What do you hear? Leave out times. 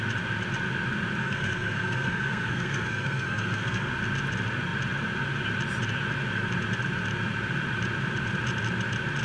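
Steady cockpit noise of a Learjet 35A on final approach: a low rumble of airflow with a constant high whine from its Garrett TFE731 turbofans.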